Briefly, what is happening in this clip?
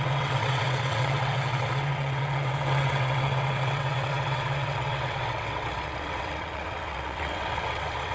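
Komatsu hydraulic excavator's diesel engine running steadily as it digs and loads soil.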